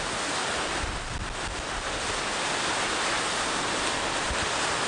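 Ocean surf washing and breaking against lava rock along the shore, mixed with wind buffeting the microphone in low, gusty rumbles from about half a second in.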